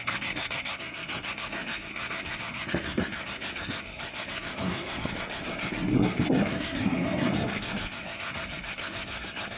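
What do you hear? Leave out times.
SB7 spirit box sweeping through FM radio stations: a steady, choppy rasp of static.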